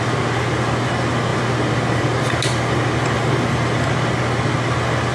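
Steady fan-like hum and hiss of room noise, with two quick clicks close together about two and a half seconds in.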